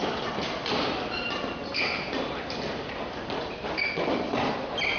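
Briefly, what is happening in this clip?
Echoing badminton-hall sounds: scattered sharp racket hits and thuds with brief shoe squeaks on the court floor.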